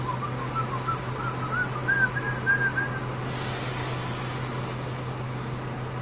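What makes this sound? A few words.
whistling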